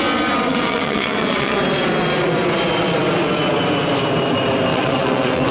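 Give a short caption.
Jet engines of an Airbus A320-214 airliner (CFM56 turbofans) climbing out after takeoff, the noise sweeping downward in pitch as it passes and draws away.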